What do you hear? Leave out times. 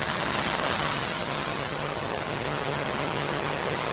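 Steady rush of fast-flowing creek water.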